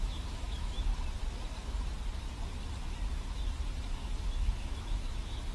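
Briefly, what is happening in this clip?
Low, fluctuating rumble of wind on the microphone, with faint, scattered high chirps of small birds.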